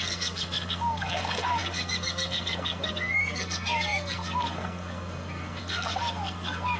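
A flock of birds calling over one another: repeated honking calls and higher chattering calls, over a steady low hum.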